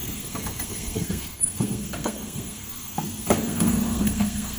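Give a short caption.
Automatic N95 cup mask production machine running.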